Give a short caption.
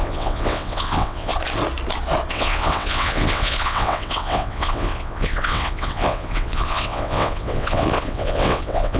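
Close-miked chewing of hard freezer frost: a dense, continuous run of crisp icy crunches as mouthfuls are bitten and chewed.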